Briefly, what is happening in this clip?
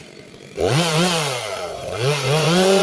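Two-stroke chainsaw run up to full throttle.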